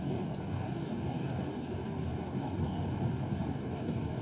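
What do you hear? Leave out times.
Tractor-mounted Satnam mini combine harvester running steadily as it cuts mustard: a loud, dense, unbroken machine noise from the tractor engine and the harvester's working parts.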